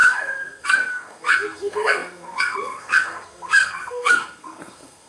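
Newborn golden retriever puppy crying in a run of short, high squeals that fall in pitch, about two a second, stopping a second before the end.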